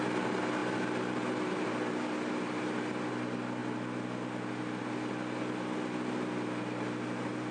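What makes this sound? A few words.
light aircraft engine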